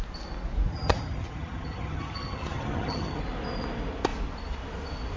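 Tennis ball struck by rackets and bouncing on a hard court: a few sharp knocks, the loudest about three and a half seconds in as the near player hits a forehand.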